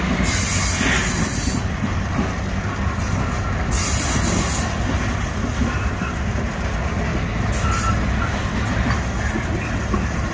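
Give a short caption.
SSR grain train's hopper wagons rolling past on a curve: a steady rumble of steel wheels on the rails, with brief high-pitched wheel squeals now and then.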